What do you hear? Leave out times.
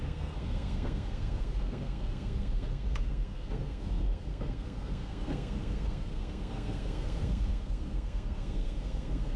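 Steady in-cabin road noise of an Acura MDX driving on a wet road in the rain: a low rumble from tyres and engine, with the hiss of the tyres on water.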